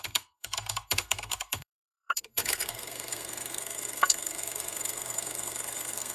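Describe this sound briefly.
Keyboard typing.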